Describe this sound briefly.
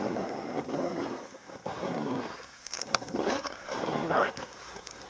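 Skis sliding over snow on a downhill run, with wind on the camera microphone.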